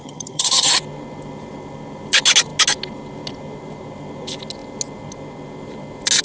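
Cordless drill/driver running in short bursts while driving screws: a longer burst about half a second in, a quick run of three near three seconds, and another brief pair near the end, over a faint steady hum.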